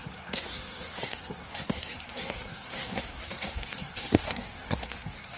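Footsteps crunching irregularly over dry pine-needle and leaf litter on a forest floor, with one sharper crunch about four seconds in.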